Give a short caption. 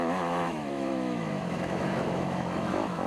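Dirt bike engine under hard riding on a motocross track, revving up and dropping off again and again as the rider accelerates, shifts and rolls off over the jumps and corners.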